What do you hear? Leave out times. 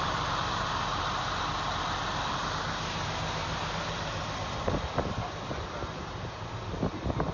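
Semi truck's diesel engine idling steadily.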